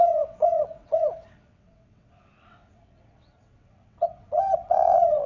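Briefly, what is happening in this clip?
Spotted dove cooing: four phrases of short coos at one pitch, with pauses between them. The last two phrases are longer and end in a run of separate trailing notes.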